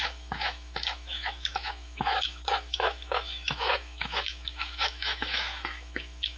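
A person chewing a mouthful of spicy instant cup ramyeon close to the microphone: a run of small, irregular crackling mouth sounds that thin out near the end.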